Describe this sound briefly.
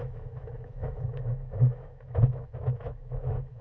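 Muffled rush of breaking whitewater and water streaming past a stand-up paddleboard riding a wave, picked up by a camera mounted low on the board, with frequent knocks and splashes of spray hitting it.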